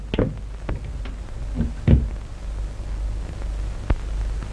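Telephone receiver set down on its desk phone with a sharp clunk, followed by a few soft knocks and a single click from handling things on the desk, over the steady low hum and hiss of an early optical film soundtrack.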